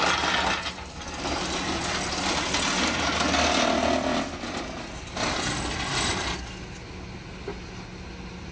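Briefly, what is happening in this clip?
Mercedes-Benz MBE900 diesel engine of a Sterling LT8500 truck idling steadily.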